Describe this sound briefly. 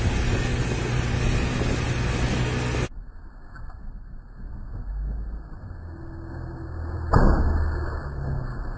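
Outboard motor running hard as the boat speeds over choppy water, with the rush of wind and water.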